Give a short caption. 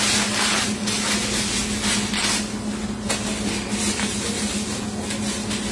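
Thin plastic bag crinkling and rustling faintly in the hands as it is twisted and knotted shut, over a steady low hum.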